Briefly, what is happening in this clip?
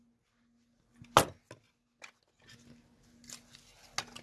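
Hatchet splitting a block of pine into kindling on a wooden chopping block.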